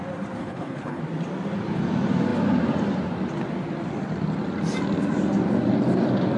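Road traffic: a motor vehicle's engine rumbles, growing louder about one and a half seconds in and staying steady.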